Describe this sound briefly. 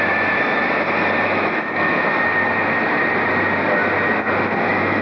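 InterCity passenger train moving slowly along a platform: a steady run of train noise with a low hum and a thin high whine throughout.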